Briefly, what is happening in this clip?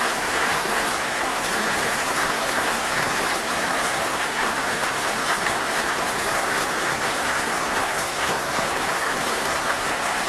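Rain falling steadily, an even hiss of many drops that keeps up without a break.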